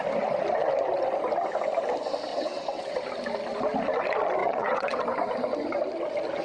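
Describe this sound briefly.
Underwater water noise picked up by a diver's camera: a steady bubbling rush.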